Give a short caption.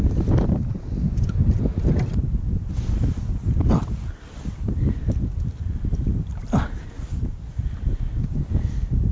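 Wind buffeting the microphone outdoors, a loud, steady low rumble, with frequent short rustles and clicks from hands handling fishing line, tackle and a jacket.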